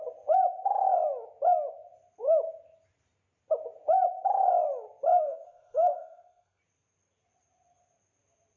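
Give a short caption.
Spotted dove cooing.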